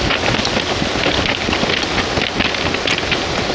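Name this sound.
footsteps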